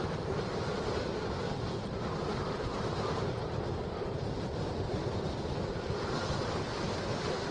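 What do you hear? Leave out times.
Airflow rushing over the microphone of a camera mounted on a hang glider in flight: a steady wind rush, with a faint wavering whistle now and then.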